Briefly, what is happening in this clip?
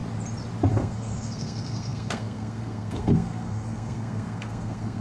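An engine running steadily at low speed, a low even hum.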